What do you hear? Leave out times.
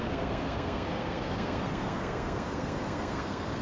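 Whitewater rapids rushing steadily.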